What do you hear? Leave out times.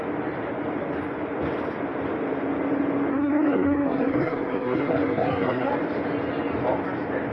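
Cabin noise of a 2020 Nova Bus LFS diesel city bus under way.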